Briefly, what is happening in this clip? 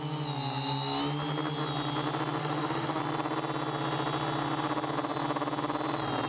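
Quadcopter's electric motors and propellers whining steadily, heard close from the craft's onboard camera.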